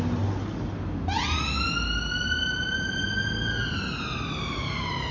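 Ambulance siren switching on about a second in: a quick rise into one slow wail that climbs, then falls away over about five seconds, as the ambulance moves off on an emergency run. Road traffic rumble underneath.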